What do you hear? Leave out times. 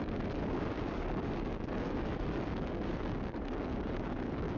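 Heavy wind rushing over the microphone of a camera on a bicycle descending fast.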